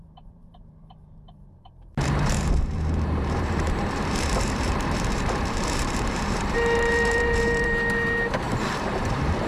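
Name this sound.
car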